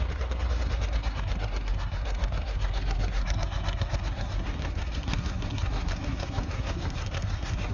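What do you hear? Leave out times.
Farmall 560 tractor's six-cylinder engine running steadily as it pulls a forage wagon across the field.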